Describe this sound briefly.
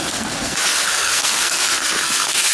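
Vegetables sizzling as they stir-fry in a wok, a steady hiss with a faint tick or two from the spatula. It ends in a short low-pitched sound.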